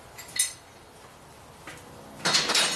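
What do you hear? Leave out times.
Metal hand tools clinking and clattering against a cast-iron engine block as a piston stop is unbolted and lifted out of a cylinder bore, in scattered sharp clicks and small bunches of knocks.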